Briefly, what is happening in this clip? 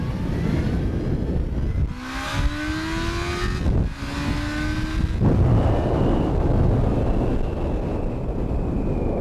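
2001 Yamaha FZ1's 1000cc inline-four engine pulling away hard, its note rising in three pulls with brief breaks at two upshifts.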